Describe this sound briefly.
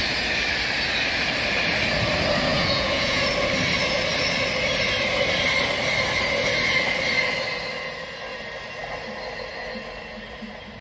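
LNER intercity passenger train running through the station at speed.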